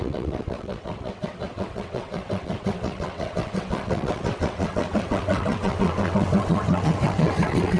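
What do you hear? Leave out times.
A locomotive-hauled passenger train approaching and passing close by.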